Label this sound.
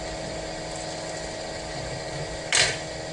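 electric motor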